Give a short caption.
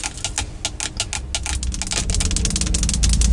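Long acrylic nails tapping quickly on a Jeep's steering wheel and interior trim.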